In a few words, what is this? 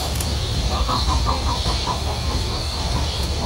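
window screen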